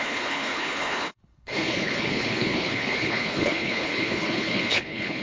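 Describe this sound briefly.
Jet airliner engines spooling up, several whining tones climbing slowly in pitch over a steady rush of engine noise.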